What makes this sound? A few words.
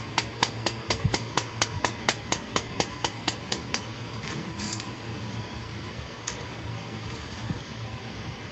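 fingernail tapping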